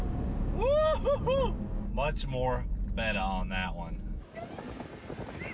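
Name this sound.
car engine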